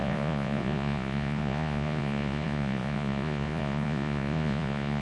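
A steady low machine hum, one constant droning tone over an even noise, holding level with no breaks.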